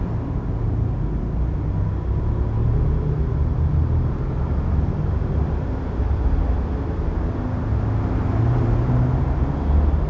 Lithuania, Vilnius, cityscape
a cityscape as heard from the pile of fallen autumn's leaves
Vilnius district municipality, Lithuania